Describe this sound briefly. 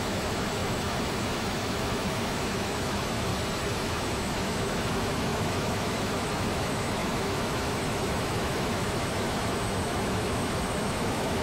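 Homemade turbocharger-based jet engine (gas turbine) running loud and steady, a dense rushing noise with a thin high turbine whine over it. The whine creeps up in pitch as the engine is throttled up toward full power, holds.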